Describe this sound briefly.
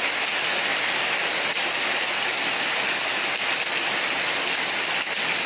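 Steady heavy rain, an even hiss with no other events.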